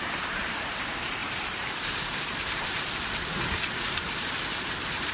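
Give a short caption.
Heavy rain falling on paved ground, a steady hiss.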